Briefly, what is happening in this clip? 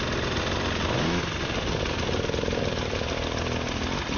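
Two-stroke enduro dirt bike engine running and revving up and down under the throttle.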